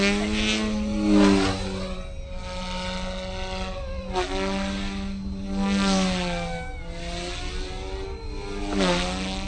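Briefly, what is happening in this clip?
Eachine E120S electric RC helicopter in flight: a buzzing whine from its motor and rotor, its pitch bending up and down as it manoeuvres, with repeated louder swells.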